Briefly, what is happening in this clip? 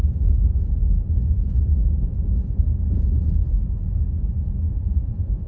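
Steady low rumble of a car on the move, its engine and tyres on a snow-covered road.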